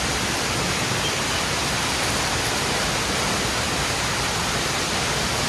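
Steady rushing of a mountain river, an even hiss of flowing water that does not change.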